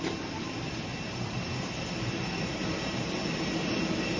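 Steady low mechanical drone of a parked airliner's running machinery, a rush of air noise with faint steady hum tones in it.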